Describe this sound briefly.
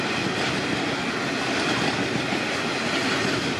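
Coal hopper wagons of a long freight train rolling past, a steady noise of steel wheels running on the rails.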